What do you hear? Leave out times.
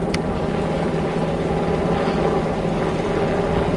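Engine running steadily, a constant droning hum with a light wind rush.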